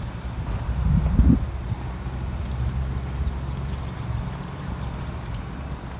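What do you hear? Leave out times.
Insects singing: a high, steady drone with a row of regular chirps over it, above a low rumble on the microphone.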